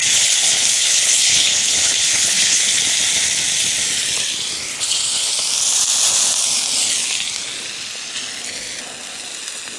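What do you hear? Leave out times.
Beef steak sizzling in a hot pan.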